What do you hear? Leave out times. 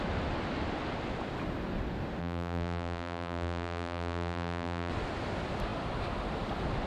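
Ocean surf washing onto a beach, a steady rush of noise, with wind rumbling on the microphone.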